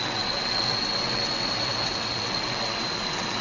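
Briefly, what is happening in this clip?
1967 M35A2 army truck's turbocharged multifuel diesel engine running under way, with a steady low drone and road noise.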